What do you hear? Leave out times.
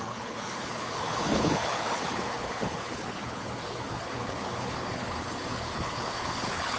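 CrossCountry Class 170 Turbostar diesel multiple unit running into the platform and standing, its underfloor diesel engines humming steadily, with a couple of short thumps.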